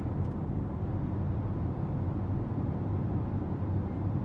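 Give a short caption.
Steady low rumble of a van driving, heard from inside its rear compartment.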